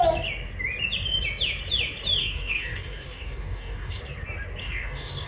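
Recorded birdsong played through a television speaker: a faint run of short, quick, falling chirps.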